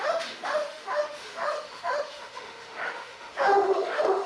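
A dog barking over and over, about two short barks a second, with a longer drawn-out bark about three and a half seconds in.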